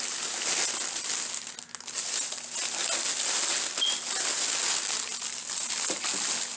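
Plastic shopping bag crinkling and rustling as hands dig through it, with many small crackles; it dies away near the end.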